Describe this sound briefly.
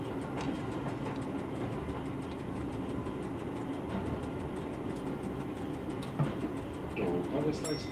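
Rebuilt Y1 railcar's Volvo diesel engine running steadily under way, with wheel and rail noise, heard from inside the driver's cab.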